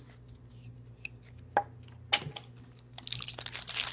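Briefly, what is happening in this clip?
A few light clicks.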